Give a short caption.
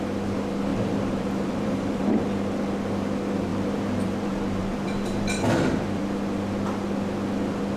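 Steady machine hum with a low tone, with a few light knocks and clicks.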